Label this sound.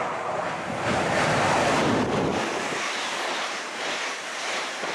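passing train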